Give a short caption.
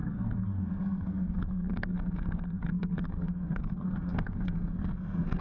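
A Suzuki Gixxer SF 150's single-cylinder engine running as the motorcycle is ridden, its revs rising and dropping several times, with road and wind noise.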